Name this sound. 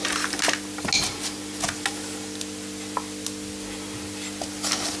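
multimeter probes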